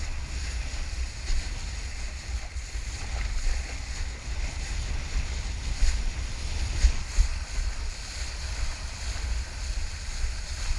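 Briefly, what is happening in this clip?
Wind buffeting an action camera's microphone in gusts, with a kiteboard skimming over choppy water and the hiss of its spray underneath.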